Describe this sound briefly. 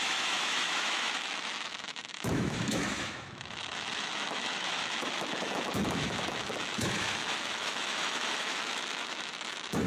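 Aerial fireworks shells bursting.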